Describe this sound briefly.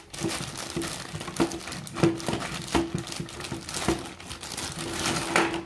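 Clear plastic bag crinkling and rustling as a tripod is worked out of it by hand, with a few sharp clicks and knocks among the rustling.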